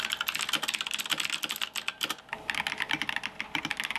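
Fast typing on mechanical keyboards, a rapid run of key clicks. First comes a black-base HyperX keyboard with clicky Gateron blue switches; then, after a brief pause about halfway, a white Akko PC75B Plus bought for its thockier switches.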